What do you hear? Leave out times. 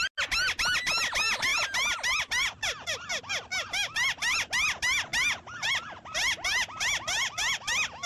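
White-browed crake calls.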